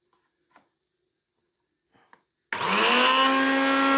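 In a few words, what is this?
blender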